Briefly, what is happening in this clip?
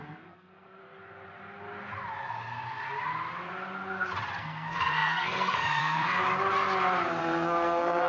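Single-turbo Toyota GT86's flat-four engine revving hard, its pitch climbing and falling again and again as the car drifts, with tyres skidding.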